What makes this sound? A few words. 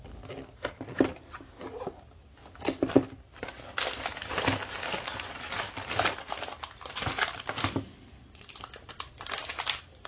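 snack packaging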